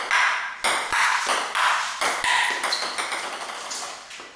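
Table tennis ball clicking back and forth in a rally, struck by paddles and bouncing on the table: a quick series of sharp clicks about two a second, each with a short echo off the garage walls, getting fainter toward the end.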